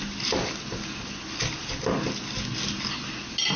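A handful of faint taps and clicks from handling a small steel bowl and a spoon while biscuit crumbs are pressed into a plastic-lined cup.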